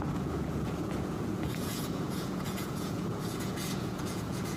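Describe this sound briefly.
Marker pen writing on a flip-chart pad: faint, irregular scratchy strokes as letters are written.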